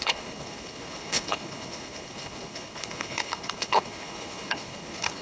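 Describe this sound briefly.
Fixed-blade knife carving and paring a freshly cut green stick: a series of short, sharp, irregular clicks as the blade bites into and shaves the wood, some coming in quick clusters of three or four.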